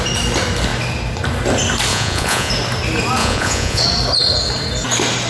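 Table tennis hall: ping-pong balls clicking off bats and tables, irregular and overlapping from several tables, over a steady murmur of players' voices. Short high squeaks come and go, and one sharp louder knock falls near the end.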